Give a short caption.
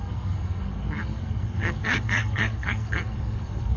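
Mallard ducks quacking: a few faint scattered quacks.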